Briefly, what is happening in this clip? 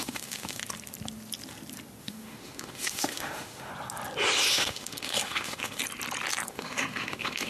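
Close-miked wet chewing and lip smacking of marinated raw crab (ganjang gejang and spicy yangnyeom gejang) with rice, full of short sharp wet clicks.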